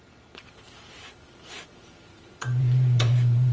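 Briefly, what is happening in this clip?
Pastry brush dabbing liquid onto a cake, making faint scattered taps and clicks.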